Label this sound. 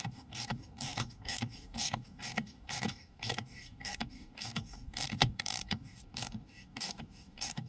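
ratchet wrench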